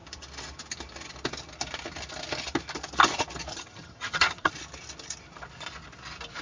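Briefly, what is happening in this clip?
Roofing felt (tar paper) rustling and crinkling as it is handled, smoothed and pressed into place over a plywood shower floor, with many short, sharp clicks and clacks throughout.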